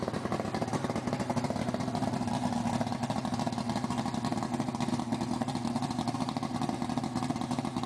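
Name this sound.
outboard motor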